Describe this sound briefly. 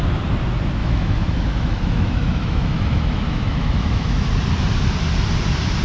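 Steady rushing noise: wind buffeting the microphone over the distant roar of a large waterfall.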